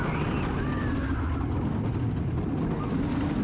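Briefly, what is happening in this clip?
Wooden roller coaster train rumbling along its wooden track at speed, with wind buffeting the microphone.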